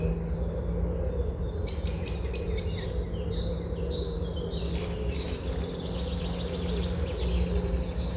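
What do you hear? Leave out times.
Several songbirds chirping and singing in overlapping short phrases, over a steady low background rumble.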